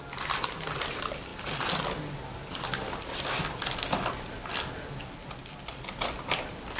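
Thin plastic wrapping crinkling and rustling in irregular spurts, with a few light clicks, as a wrapped diecast model part is handled and pulled from a styrofoam tray.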